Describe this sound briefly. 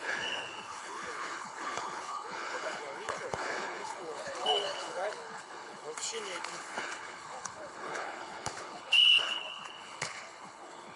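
Beach volleyball rally: several sharp slaps of hands and forearms on a volleyball.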